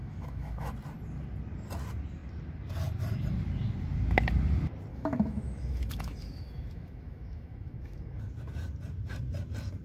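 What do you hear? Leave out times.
Dried fish being cut on a curved iron blade fixed to a wooden board: scattered knocks, cracks and scrapes as the hard fish is pushed through the blade.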